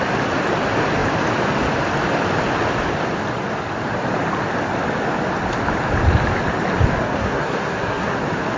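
Small mountain stream running over rocks, a steady rushing. A few dull low thumps stand out about six and seven seconds in.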